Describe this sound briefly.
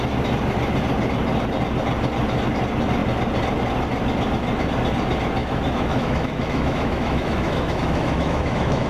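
Diesel locomotive engine running steadily as it hauls a train of open freight wagons slowly past, with the wagon wheels rolling over the rails.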